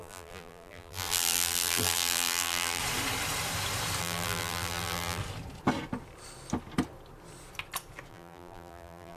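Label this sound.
water tap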